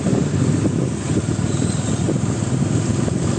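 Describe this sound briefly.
Wind rushing over the microphone on top of the steady running noise of a moving two-wheeler on a wet road.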